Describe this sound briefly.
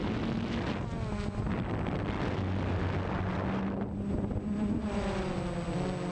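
DJI Phantom quadcopter's motors and propellers running, with wind buffeting the GoPro's microphone.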